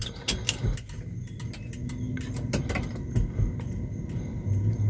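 Scattered light clicks and rattles of an ignition key and key ring in a 1978 GMC truck's steering column as the key is turned to switch on the dash radio, with a faint low hum near the end.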